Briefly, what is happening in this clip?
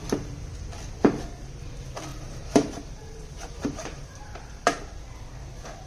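Cha-om omelette sizzling in a frying pan while a metal spatula scrapes and clicks under it; after a break, a knife taps and clicks against the plate as the omelette is sliced into strips. Sharp clicks and knocks run throughout.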